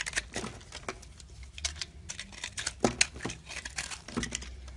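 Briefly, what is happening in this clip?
Fingers crumbling and breaking apart a bar of soap into flakes, a close, continuous run of dry crackles and crunches with louder bunches of snaps.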